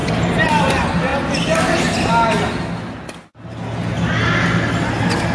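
Indoor badminton rally: sharp racket strikes on the shuttlecock and footwork on the court, with players' voices and a steady low hum beneath. The sound drops out for a moment a little past halfway, then the same kind of play resumes.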